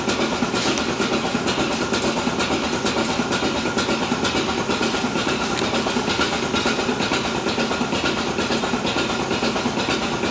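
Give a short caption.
Milking-parlour machinery running steadily: a constant mechanical hum with a thin high tone in it, the sound of the milking system's vacuum equipment.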